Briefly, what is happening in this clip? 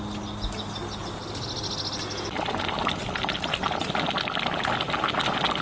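Tomato and lima bean stew simmering in an enamelled cast-iron pot as it is stirred with a wooden spatula.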